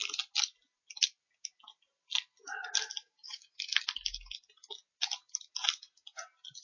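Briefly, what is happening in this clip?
Plastic packaging of a miniatures set crackling and clicking in irregular bursts as it is handled and pulled open.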